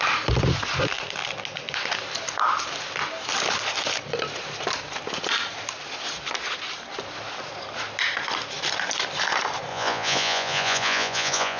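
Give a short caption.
A mat being unfolded and spread on the floor.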